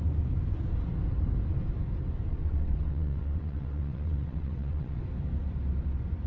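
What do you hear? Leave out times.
Car driving on a snowy, slushy road, heard from inside the cabin.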